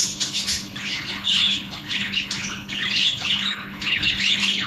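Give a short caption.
Budgerigars chattering.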